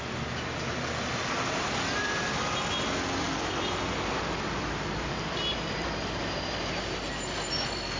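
Heavy diesel trucks passing close by on the road: engine and tyre noise, steady and loud. Near the end it turns duller and lower.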